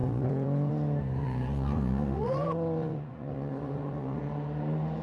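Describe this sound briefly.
Several sports cars, one after another, accelerating and passing through tight corners, their engines revving.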